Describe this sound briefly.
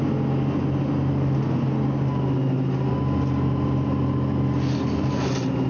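2008 Orion VII NG HEV diesel-electric hybrid bus running.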